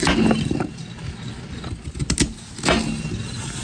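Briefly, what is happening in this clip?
Knife cutting carrots on a wooden chopping board.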